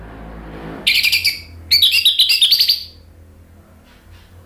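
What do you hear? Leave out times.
Orange-headed thrush singing.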